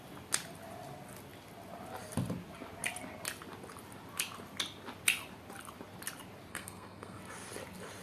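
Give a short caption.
Close-up chewing and biting of cooked duck meat eaten by hand, with irregular sharp mouth and teeth clicks scattered through the chewing.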